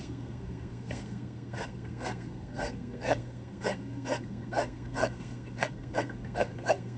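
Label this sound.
pencil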